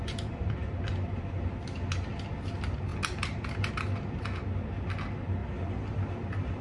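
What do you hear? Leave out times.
Irregular small plastic clicks and taps as the parts of a rear-view-mirror phone holder are handled and its ball joint is pushed into the bracket, over a steady low hum.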